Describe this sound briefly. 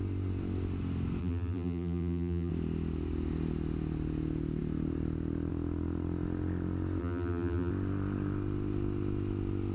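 Yamaha R15 v2's single-cylinder engine running steadily under way on a ride.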